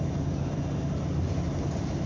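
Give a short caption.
Inside a NABI 45C-LFW transit bus as it runs: a steady low engine drone with road and cabin noise over it.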